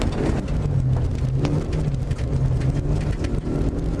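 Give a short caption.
Rally car engine running under load, heard inside the cabin while driving a snowy stage.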